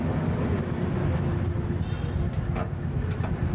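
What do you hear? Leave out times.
Steady street noise.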